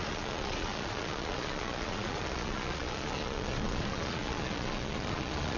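Water from a Tenaya sphere fountain running steadily down its textured glass-reinforced-cement ball and splashing into the basin.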